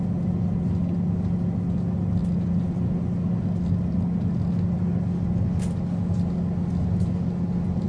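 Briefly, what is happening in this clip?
JR Hokkaido KiHa 40 series diesel railcar idling at a standstill: a steady low engine hum with a few faint ticks.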